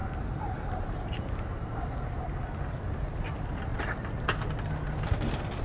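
Outdoor ambience with a steady low rumble and scattered sharp clicks and clinks, which come more often from about three and a half seconds in.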